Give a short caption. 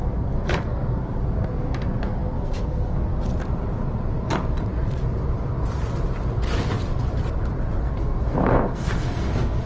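Small plastic GoPro Hero 9 base mounts and their packaging being handled and set down on a plastic table.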